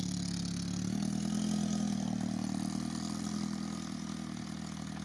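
Off-road Lada Niva's engine idling steadily, its pitch stepping up slightly about half a second in.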